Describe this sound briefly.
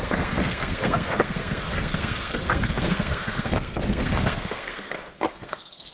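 Electric mountain bike rattling and rumbling down a rooty, stony dirt trail.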